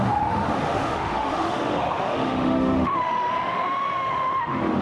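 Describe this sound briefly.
Lexus 1UZ-FE V8 in a Toyota Tacoma pickup revving hard as the truck accelerates away, its pitch climbing and dipping.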